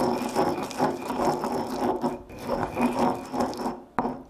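Stone pestle grinding garlic and salt into a paste in a volcanic-rock molcajete: a gritty rubbing and scraping of stone on stone. The grinding fades about four seconds in, followed by a single sharp knock.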